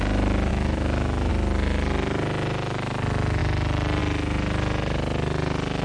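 A steady low buzzing hum with many overtones and a rough, rapid flutter. This is the kind of noise heard on the sound track of a transferred silent-era newsreel.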